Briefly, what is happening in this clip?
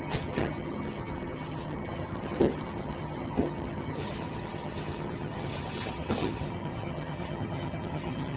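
A steady mechanical hum with a thin, constant high whine, broken by a dozen or so scattered light knocks and clicks.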